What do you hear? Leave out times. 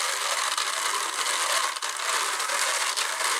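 Hand-cranked drum carder turning steadily as wool is fed onto its licker-in drum: a continuous mechanical whir with fine rapid clicking from the drive and the wire carding cloth.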